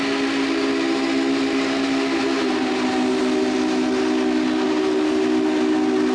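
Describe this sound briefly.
Union Pacific 844's chime steam whistle, several tones sounding together as one chord.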